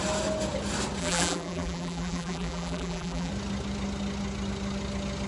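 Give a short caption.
Truck engine idling steadily, a constant low hum.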